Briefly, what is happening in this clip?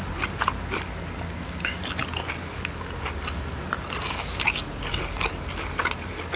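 Close-miked crunching bites and chewing of crispy fried chicken and fried cassava sticks.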